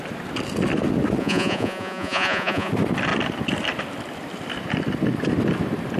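A child's small bicycle with training wheels rolling over concrete, its wheels rumbling and rattling unevenly, with wind buffeting the microphone. It grows louder about half a second in.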